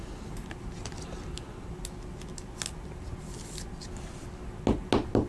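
A few faint clicks over a quiet room, then near the end a quick run of about six sharp knocks on the tabletop, about four a second.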